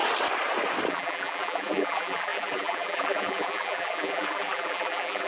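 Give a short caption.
Shallow mountain stream rushing over stones.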